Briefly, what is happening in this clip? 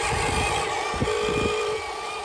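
Huina radio-controlled dump truck's small electric drive motor whining in short stop-and-start bursts as it is driven with a load of soil, with scattered low knocks and thumps from the truck moving over the planks.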